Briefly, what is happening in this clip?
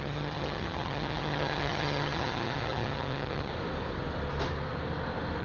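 KiHa 40 diesel railcar's engine running, growing louder as the railcar starts to pull away from the station.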